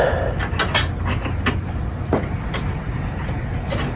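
A few faint, sharp clicks and light rattles of plastic 4-pin drive power connectors and their cables being handled inside an open computer case.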